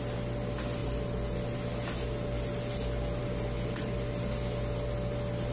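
Steady mechanical room hum, with a few faint clicks about one, two and four seconds in.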